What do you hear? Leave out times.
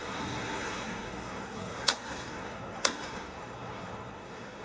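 Five sharp knocks, spaced unevenly, over a steady hiss of room noise in a large hall.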